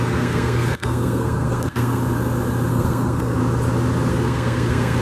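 Steady low mechanical hum with a hiss over it, cutting out briefly twice about a second apart.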